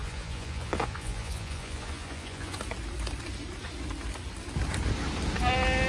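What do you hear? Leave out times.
Steady rain falling, with scattered drops.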